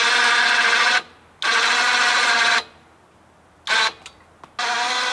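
Winch motor whining as it drags a log up to a log arch, run in short pulls: two pulls of about a second each, a brief blip, then a steady pull from about four and a half seconds in.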